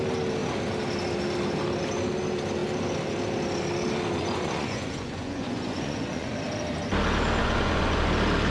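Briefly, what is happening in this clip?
Case 320TR tracked skid steer driving along a dirt track, heard from the operator's seat: the engine runs steadily under a constant two-note whine.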